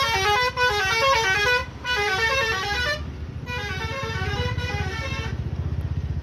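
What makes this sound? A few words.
vehicle horn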